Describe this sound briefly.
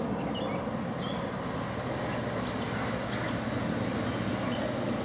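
Scattered chirps of small woodland birds over a steady rushing background that slowly fades.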